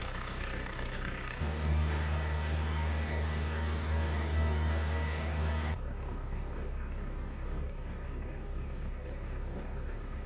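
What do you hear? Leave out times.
Kioti DK40se compact tractor's diesel engine idling steadily.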